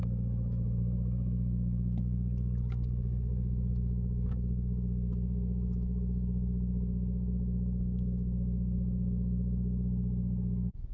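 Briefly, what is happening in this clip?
A motor's engine running at a steady speed, loud and unchanging, most likely a nearby boat's engine.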